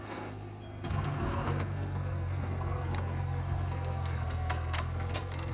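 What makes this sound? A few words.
diesel engine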